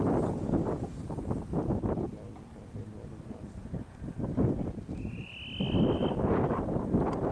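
Wind buffeting the camera microphone in uneven gusts, easing for a couple of seconds mid-way and picking up again about five and a half seconds in. A short high tone, rising slightly, sounds about five seconds in.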